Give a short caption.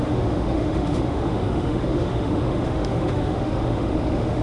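Steady cabin drone of a Boeing 737-800 in flight, heard from a window seat beside the wing: its CFM56-7B turbofans and the rush of air, with a steady low hum. Now and then there are light rattling clicks.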